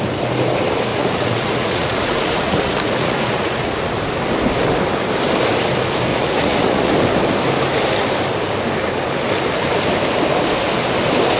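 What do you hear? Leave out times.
Wind buffeting the microphone over choppy sea, with the faint low hum of a motor cruiser's outboard engines running past.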